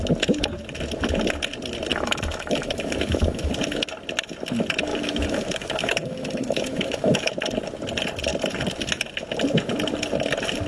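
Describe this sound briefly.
Muffled underwater sound from a GoPro in its waterproof housing.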